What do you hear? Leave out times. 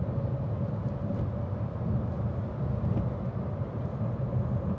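Silence S04 electric microcar driving: a steady low rumble of road and tyre noise.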